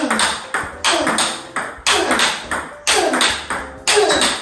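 Table tennis rally of forehand drives: the celluloid ball cracking off a bat faced with soft Tibhar Hybrid MK FX rubber and bouncing on the table, a sharp strike about once a second with lighter bounces between.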